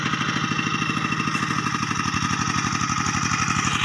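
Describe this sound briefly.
Two-wheel hand tractor's single-cylinder diesel engine running steadily under load while tilling a rice field, with a fast, even firing beat.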